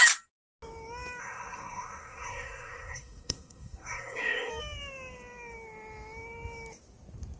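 Two cats meowing to each other in long, drawn-out meows of two seconds or more, some sliding down in pitch, two of them overlapping about halfway through. A short, loud rush of noise right at the start.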